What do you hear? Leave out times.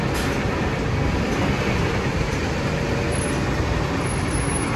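Steady rumble of a heavy vehicle running close by, a bus or train, with a faint engine hum over it.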